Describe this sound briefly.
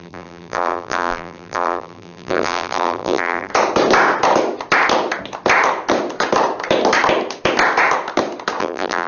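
A small group slow-clapping.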